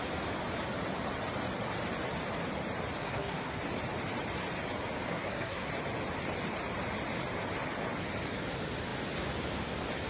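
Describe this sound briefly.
Floodwater rushing and churning over a paved approach, a steady, unbroken noise.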